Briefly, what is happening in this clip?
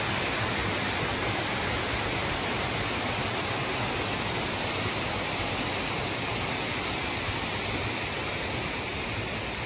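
Water rushing steadily as it cascades down a mountain waterfall over rock ledges.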